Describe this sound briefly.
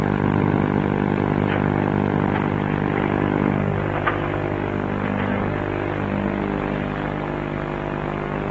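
A steady, even mechanical hum, with a few faint clicks.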